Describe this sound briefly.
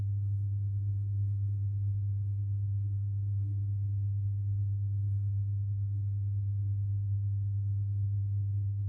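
Steady low electrical hum from the running induction-heater rig driving the coil around the steel pipe.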